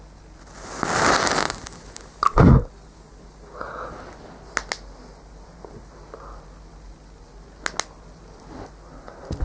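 Handling noises around a hand-held laser module: a short burst of hiss about half a second in, a heavy thump about two and a half seconds in, then a few light clicks and rustles.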